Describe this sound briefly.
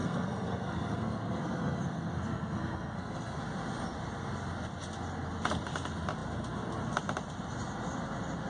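A Volvo B6BLE bus's diesel engine runs steadily under load, heard from inside the passenger cabin as the bus pulls along a hill road. A few sharp rattles or knocks come from the bus.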